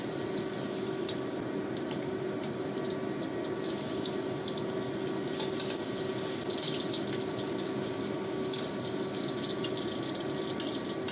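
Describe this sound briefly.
Hot oil sizzling in a wok as sliced garlic, ginger and shallots fry, with a metal spatula scraping and tapping the pan, over a steady hum. The sound starts abruptly just after the opening and stays loud and even.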